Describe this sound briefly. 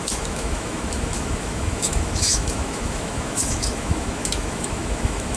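Cooked crab shell being cracked and picked apart by hand: scattered small crunchy clicks.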